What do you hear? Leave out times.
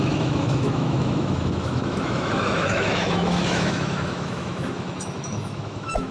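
Road traffic going by.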